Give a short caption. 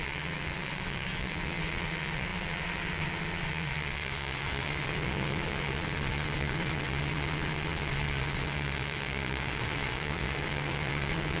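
Small quadcopter's electric motors and propellers heard through its own onboard camera: a steady buzzing hum over a hiss.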